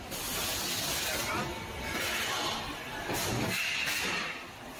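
Factory machinery on an electric water heater shell rolling and seam-welding line, with several hisses of compressed air from its pneumatic cylinders, each about a second long. A short steady whine comes in about three and a half seconds in.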